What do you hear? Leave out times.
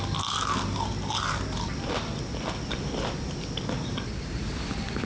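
Crisp fried churro being bitten into.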